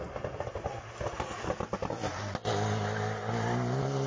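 Rally car engine on a stage: a choppy, crackling run as the car slows for the corner, a brief break near two and a half seconds in, then the engine note rising steadily as it accelerates hard away.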